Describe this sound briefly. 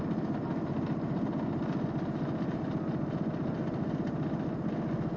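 Diesel train running steadily, heard from inside the carriage: a constant engine drone with several held tones, unchanging throughout.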